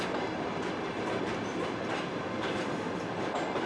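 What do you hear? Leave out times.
Train wheels rolling along the track: a steady rumble broken by repeated clickety-clack as the wheels cross rail joints.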